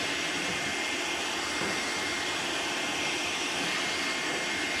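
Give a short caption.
Shop vacuum running steadily with a thin high whine, its hose sucking dust and leftover pellets out of a pellet grill's hopper. A few sharp ticks come through the hose.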